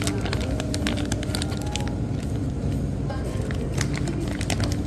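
Thin plastic food wrapper crinkling and crackling as a packaged chicken leg is worked out of its bag. The crackles are densest in the first second and come again around four seconds in.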